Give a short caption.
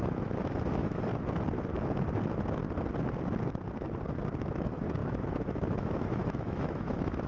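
Wind buffeting the microphone of a camera mounted on the outside of a moving car, mixed with road and tyre noise: a loud, steady rush with no breaks.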